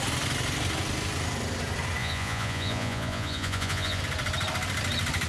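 A motor vehicle engine running steadily with an even pulsing rumble, joined from about halfway through by a short high chirp repeating not quite twice a second.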